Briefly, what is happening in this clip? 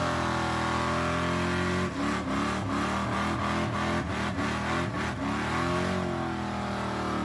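Performance car engines revving hard and loud, the pitch sweeping up and falling back again and again.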